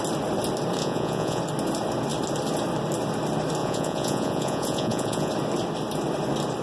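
Restored 1930s GE 10-inch oscillating fan with aluminum blades running, a steady, even rush of air.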